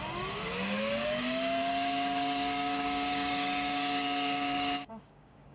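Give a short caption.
Countertop blender motor running at a steady high pitch.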